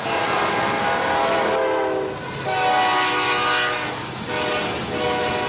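Diesel freight locomotive horn sounding a multi-note chord in several long blasts, with short breaks about two and four seconds in. Under it runs the steady rumble and wheel noise of a passing freight train.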